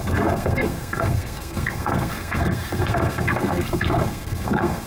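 Light, irregular metallic clicks and rattles as a threaded attachment is spun off the headstock spindle of a Rockwell Beaver 3400 wood lathe by hand.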